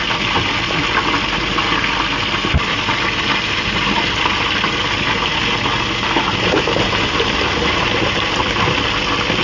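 Steady sizzling of food frying in a pan cooking nearby, an even hiss throughout, with one sharp click about two and a half seconds in.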